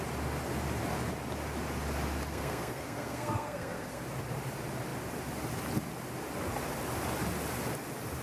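Sea water sloshing and splashing around a small motorboat as its engine hums steadily, with wind buffeting the microphone; a single knock about five and a half seconds in.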